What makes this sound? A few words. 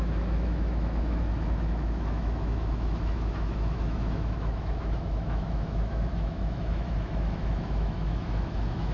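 tractor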